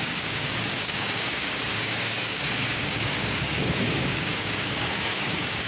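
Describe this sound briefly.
Heavy, wind-driven rain pouring steadily in a storm, a dense even hiss with no breaks.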